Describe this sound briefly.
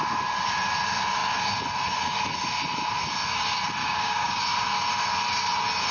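Ilyushin Il-76T's four Soloviev D-30KP turbofan engines running at low taxi power, a loud steady jet whine over a low rumble.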